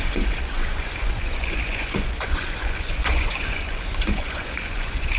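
Kayak paddle strokes, the blade dipping and splashing in the water, with several sharp, irregular knocks over a low rumble.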